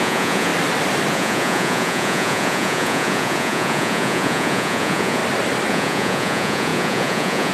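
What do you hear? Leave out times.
Steady rushing of white water on the Iguazu River at the falls, with rapids and cascades running at full flow.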